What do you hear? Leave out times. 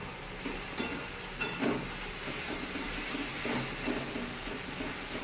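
Sliced onions frying in hot oil in a metal kadai: a steady sizzle, with the spatula scraping and clicking against the pan as they are stirred.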